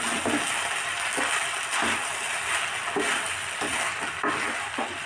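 Cooked basmati rice with peas being stirred and turned with a spatula in a metal kadhai on the stove: a steady soft sizzle under the rice, with the spatula scraping and knocking against the pan at irregular moments.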